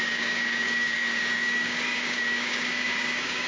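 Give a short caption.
Food processor motor running at full speed, blending chickpeas and garlic into a smooth puree: a steady high whine over the churning of the bowl.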